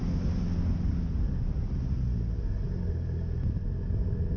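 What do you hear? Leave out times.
Toyota Fortuner's diesel engine and tyres rumbling as it drives a rough, rutted bush track.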